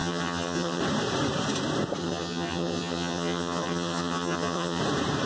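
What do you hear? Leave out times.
2005 Hobart CNA-S conveyor dishwasher running, with a steady rush of water spraying inside the machine.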